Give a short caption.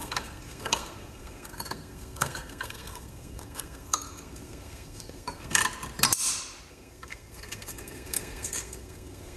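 A metal tool clinking and scraping against the rusty return springs and shoe hardware of a 2012 Subaru Forester's rear parking brake as the top springs are pried off. Irregular clicks.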